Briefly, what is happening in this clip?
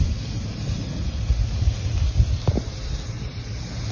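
Wind rumbling on the microphone over the steady hiss of chicken, burgers and kebabs sizzling on a charcoal grill.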